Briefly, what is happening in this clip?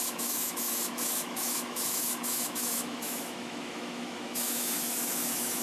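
Gravity-feed airbrush spraying gloss black paint.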